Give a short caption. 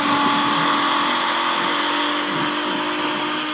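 Steam locomotive working along the line: a steady hiss of steam with a long, steady pitched tone sounding through most of it.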